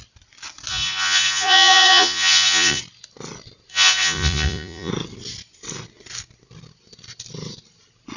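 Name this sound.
cat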